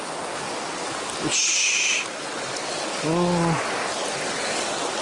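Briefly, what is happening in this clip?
Mountain stream rushing steadily over rocks.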